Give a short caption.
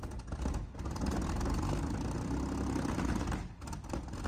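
Centurion ARV's V12 engine running roughly on only half its cylinders, like a V6, and sounding awful.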